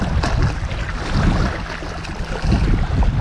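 Wind buffeting the microphone in gusts, over small waves lapping and splashing against shoreline rocks.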